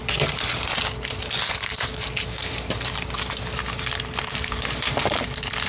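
Small plastic parts bag crinkling and rustling in the hands as it is handled and opened and the motor screws are taken out.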